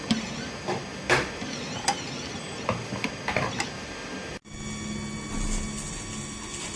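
Mini CNC engraving machine plotting with a marker pen, its stepper motors moving the head: irregular ticks and clicks, then, after a brief dropout a little past halfway, a steadier whine and hum.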